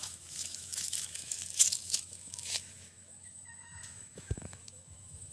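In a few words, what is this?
chicken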